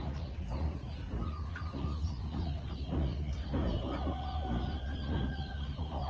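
A faint chorus of short, high, downward chirps from a crowd of hatchling crocodiles, about three a second, over a low rumble.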